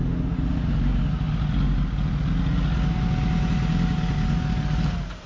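Kawasaki ZX-10R's inline-four engine idling steadily, then switched off about five seconds in, its sound cutting away to leave the quieter whir of the radiator fan, which stays on because the engine is hot.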